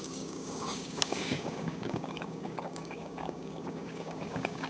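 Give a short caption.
Close-miked chewing of a bite of seafood, with wet mouth sounds and scattered small clicks and crackles as fingers pick meat from crab and lobster shells.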